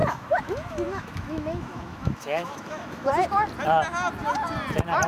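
Players' voices calling and chattering across the field, with several dull thuds of soccer balls being kicked; the loudest kick comes near the end.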